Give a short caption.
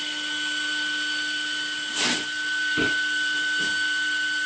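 Low, steady electrical hum with a thin high whine, broken by a few faint clicks and knocks.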